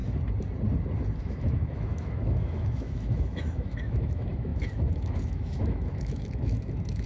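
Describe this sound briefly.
Cabin running noise of an N700A Shinkansen train under way: a steady low rumble from the wheels and track with a faint, steady high whine and occasional light clicks.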